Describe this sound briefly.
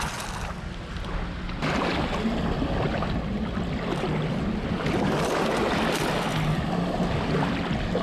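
Small waves washing and lapping at the water's edge of a sandy beach, with splashing in the shallows.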